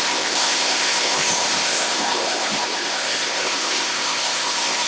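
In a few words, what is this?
animal call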